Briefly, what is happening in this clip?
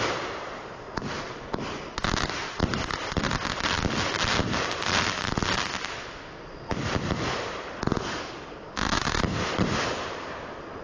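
Texas Outlaw 'Mechanized' 25-shot 500-gram consumer fireworks cake firing in mixed-cadence volleys of mines and aerial shells. Sharp launch thumps and bangs come singly and in quick clusters, with noisy hissing, crackling stretches between them.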